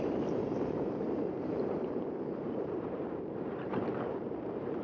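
Strong wind buffeting the microphone in a steady rush, with ocean waves washing below.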